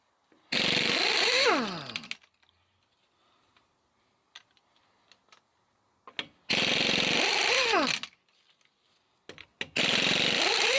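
Pneumatic impact wrench rattling lug nuts loose on a truck wheel in three short bursts, each about a second and a half long, its pitch sliding down as the trigger is released.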